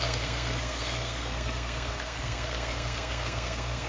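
Pan of pakbet vegetables cooking on a stove: a steady sizzling hiss over a low steady hum, cut off abruptly near the end.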